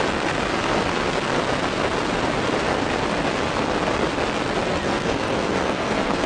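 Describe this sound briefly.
Steady, loud wind rush on the microphone of a moving motorcycle at speed.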